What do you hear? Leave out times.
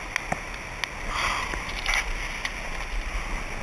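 Scattered handling noises while measuring a caught fish.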